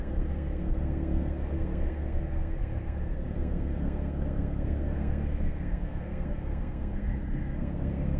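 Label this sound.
motorcycle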